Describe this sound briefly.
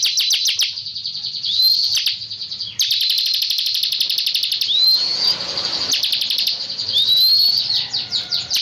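Bar-winged prinia (ciblek kristal) singing loudly without pause: very fast rattling trills alternating with repeated rising, upslurred whistled notes.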